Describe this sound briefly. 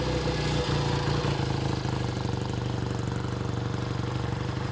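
1965 BSA Lightning 650 parallel-twin engine, twin carburettors and dual exhausts, running as the bike is ridden out and back, its note growing louder as it nears.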